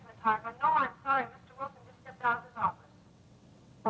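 Speech only: a woman talking in short phrases.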